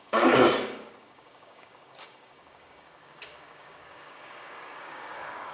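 A short, loud throat-clearing sound about half a second in. After it comes only a quiet hum from the washing machine, which is not in its fast spin, with a few faint clicks and a soft swell of whooshing noise near the end.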